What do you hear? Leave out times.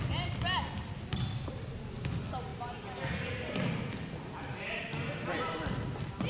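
Basketball dribbled on a hardwood gym floor, sharp bounces echoing in a large hall, with indistinct voices calling during play.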